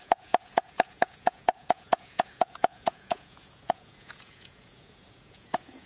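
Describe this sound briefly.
Large knife mincing fish flesh on a wooden cutting board.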